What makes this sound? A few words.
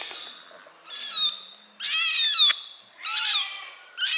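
kitten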